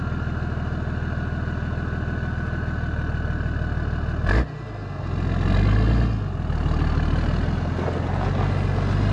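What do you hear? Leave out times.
Nissan TD42T turbo-diesel straight-six through a 3-inch custom exhaust with one small muffler, heard at the tailpipe.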